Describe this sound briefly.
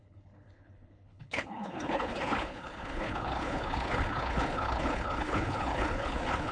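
Inboard marine diesel engine started from cold.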